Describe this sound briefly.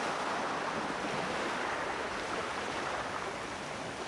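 Sea surf: waves washing onto a shore.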